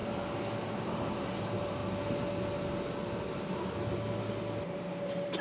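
Mechanical bull ride running: the bull's drive motor and the electric air blower that keeps the inflatable arena up make a steady whir with a constant tone. A lower hum drops away about four and a half seconds in, and there is a sharp click near the end.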